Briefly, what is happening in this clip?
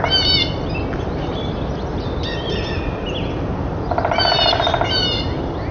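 Hairy woodpecker drumming on dead wood.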